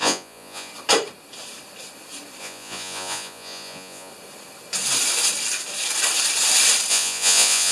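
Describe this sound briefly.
Kitchen handling sounds.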